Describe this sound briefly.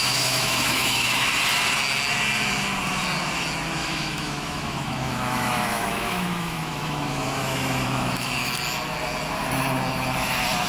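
Several small two-stroke racing kart engines buzzing round the circuit together. Their pitch falls as they slow into the corners and rises again as they accelerate away.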